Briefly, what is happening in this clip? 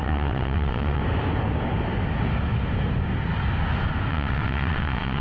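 Jet airliner engines running steadily, a dense rumble with a faint steady whine.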